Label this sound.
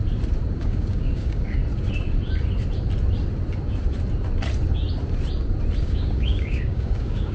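bird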